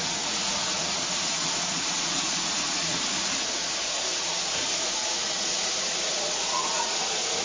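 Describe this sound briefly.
Steam locomotive whistle giving two short toots among light clicking.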